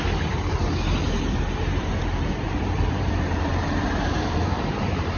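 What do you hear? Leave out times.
Double-decker bus engine running as the bus pulls across the junction and passes close by, over steady road traffic from cars.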